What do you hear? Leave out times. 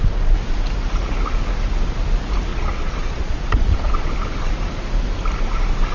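Canoe paddle strokes in calm lake water.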